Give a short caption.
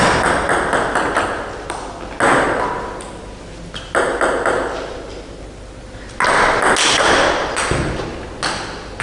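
Table tennis play: the plastic ball clicking off the bats and the Donic table in quick runs during rallies, each click with a short ring, and single bounces in the gaps between rallies.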